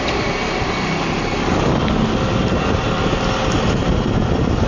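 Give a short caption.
CFMoto NK400 motorcycle on the road.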